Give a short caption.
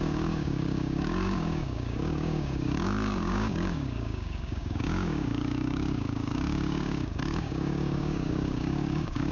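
Carbureted Yamaha YFZ450 quad's single-cylinder four-stroke engine under way on a dirt trail, revving up and down again and again with the throttle. Occasional knocks and rattles come through over the engine.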